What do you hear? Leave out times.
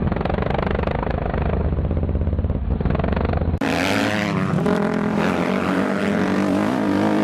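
Dirt bike engine running hard across rough ground, its pitch rising and falling as the throttle opens and closes.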